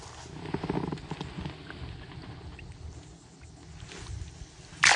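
Water sloshing quietly as a large sheepshead is lowered over the side of a kayak, then a sharp splash lasting under a second near the end as the fish is let go and swims off.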